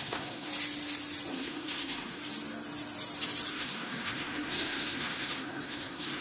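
A plastic-gloved hand mixing and rubbing pieces of fish with spices and gram flour in a glass bowl: a soft, shifting rustle and squish with small taps, over a steady hum.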